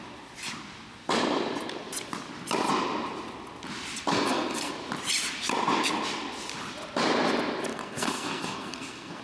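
Tennis balls struck hard by rackets in a baseline groundstroke rally, a sharp pop about every one and a half seconds as the two players trade shots, with lighter knocks between. Each hit rings on in the echo of a large indoor tennis hall.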